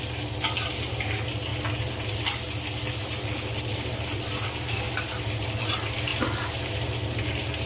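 Food sizzling steadily in hot oil on a gas stove: an omelette frying on a flat iron griddle beside a pan of deep-frying oil. A single sharp tap comes about two seconds in.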